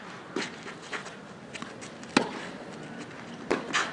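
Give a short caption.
Tennis ball struck by rackets and bouncing on the court.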